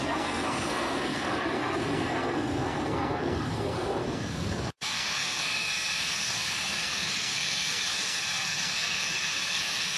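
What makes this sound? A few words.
jet aircraft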